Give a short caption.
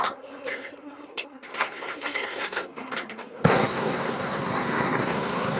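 A metal stirring rod scraping and clinking in a can while sanding sealer is mixed with lacquer thinner.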